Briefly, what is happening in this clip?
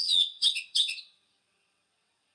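Orange-headed thrush singing.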